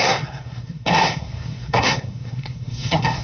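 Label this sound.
hoe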